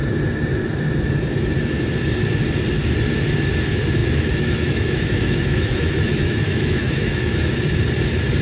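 Steady mechanical hum of a running Munchkin gas boiler and snowmelt circulator pumps, with a constant high whine over it. This is the radiant snowmelt system running under test, sending water at about 133°F into the ground loops.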